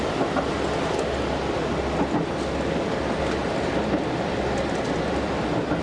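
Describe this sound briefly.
Cabin noise inside a KiHa 185 series diesel railcar: a steady low drone and rumble, with a few faint clicks now and then.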